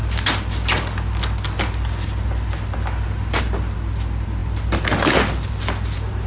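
Kittens' claws scratching and scrabbling on the fabric of a photo softbox, in scattered short rustles with the loudest about five seconds in, over a low steady hum.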